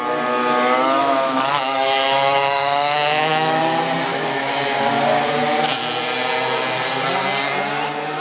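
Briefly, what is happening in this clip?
Racing Tomos two-stroke moped engines revving hard as the bikes pass one after another through a corner. The pitch rises and falls with each gear change, and the engines overlap.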